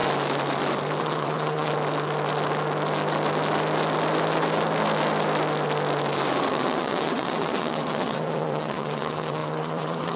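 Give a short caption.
A vehicle engine running at a steady pitch under a constant rushing noise.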